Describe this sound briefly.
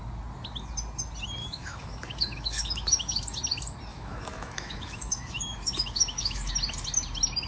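Wild songbirds chirping and singing in short, overlapping phrases.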